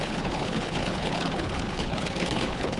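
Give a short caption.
Thunderstorm: steady heavy rain pattering on surfaces, with a low rumble of thunder beneath.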